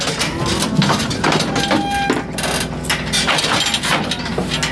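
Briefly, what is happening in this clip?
Steel cattle squeeze chute and pen gates clanking and rattling as heifers are worked through, with cattle bawling over a steady low engine hum.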